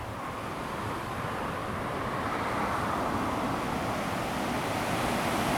Small towns, Traffic Sound, Sound of the waves, Very Hot weather
Zoom H2n MS+XY
Fengbin Township, 花東海岸公路